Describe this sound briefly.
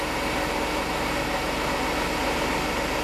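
Class D445 diesel-electric locomotive idling at a standstill, a steady low engine hum with a constant tone.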